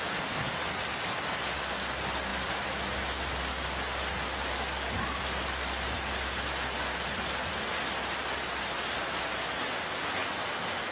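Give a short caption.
Steady heavy rainfall.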